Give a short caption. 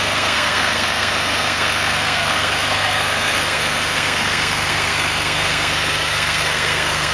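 Diesel engine of a heavy-haul multi-axle transporter running steadily at constant pitch as the loaded trailer moves slowly.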